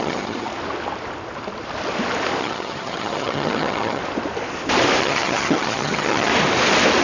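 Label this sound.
lake waves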